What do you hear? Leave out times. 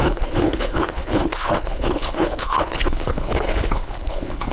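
Freezer frost being bitten and chewed close to a clip-on microphone: a dense, continuous crunching of the packed frost.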